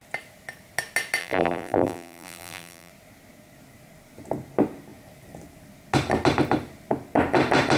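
A glass mug and a steel pot clinking and knocking as cooked rice is scooped with a rice paddle and measured out. There are several sharp clinks at first, a quiet pause with a couple of knocks, then a quick run of clinks near the end.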